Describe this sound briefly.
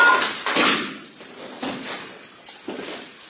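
Motor of a carpet-cleaning machine running steadily with a high whine over an airy hiss.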